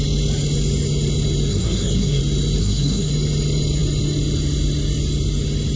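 Esky Big Lama co-axial RC helicopter's electric motors and twin stacked rotors running steadily in low flight: an even rotor hum with a high motor whine above it.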